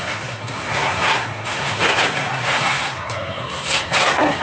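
Close-up chewing of a raw green chilli: soft, wet crunching. About four seconds in come two louder crisp crunches as a bite is taken from a raw onion.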